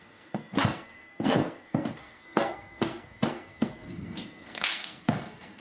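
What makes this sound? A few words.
pry bar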